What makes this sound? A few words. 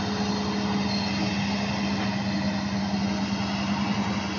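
excavator engine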